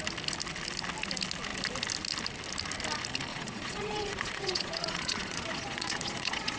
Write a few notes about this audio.
Koryto Ulica Szeroki Dunaj, Warszawa